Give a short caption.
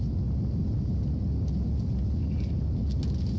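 Cabin noise of an Airbus A330-300 with Rolls-Royce Trent 700 engines climbing after takeoff: a steady, loud low rumble of engines and airflow with a faint high hiss above it.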